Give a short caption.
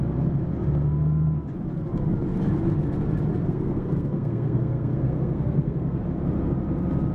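Mitsubishi Fuso PA-MK25FJ medium-size diesel bus running, its engine and drivetrain humming steadily under way.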